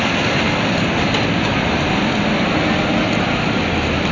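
JCB backhoe loader's diesel engine running steadily as it works its backhoe arm down into the channel.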